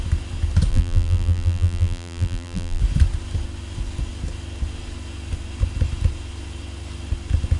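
Irregular clicking of computer keyboard keys as code is typed and copied, over a steady low electrical hum.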